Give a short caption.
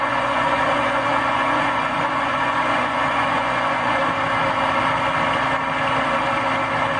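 Milling machine running steadily with a constant hum of motor and spindle while an end mill takes light facing passes on a bronze part.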